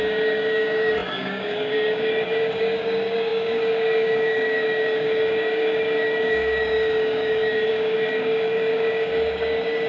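Electric meat grinder running steadily with a motor whine, mincing tomatoes and peppers into pulp. About a second in, its pitch dips briefly under load and then picks back up.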